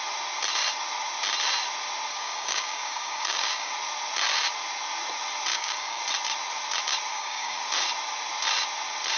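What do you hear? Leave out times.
Welder laying a quick series of short tack welds on thin sheet steel.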